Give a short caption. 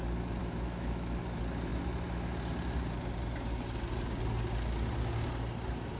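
Heavy diesel engine running steadily at a low, even speed.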